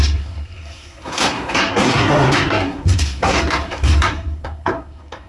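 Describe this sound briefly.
Clicks, knocks and rattling of a network switch and its cables being handled and fitted into a wall-mounted panel.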